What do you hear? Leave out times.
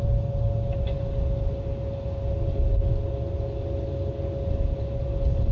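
Wind buffeting the microphone in gusty low rumbles, over a steady, unbroken hum from the bass boat's bow-mounted electric trolling motor.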